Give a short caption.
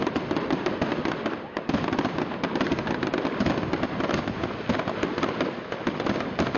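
Aerial fireworks display going off in a dense, continuous barrage: overlapping bangs and crackling with no break.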